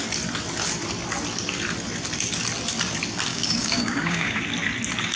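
A steady rushing hiss with scattered sharp crackles of dry leaves and stones as a troop of macaques moves and feeds, and a few faint high chirps about three and a half seconds in.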